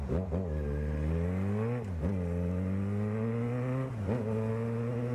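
Yamaha XJ6's inline-four engine, with an aftermarket Power exhaust, accelerating hard. The pitch climbs steadily and dips sharply three times as the rider shifts up through the gears.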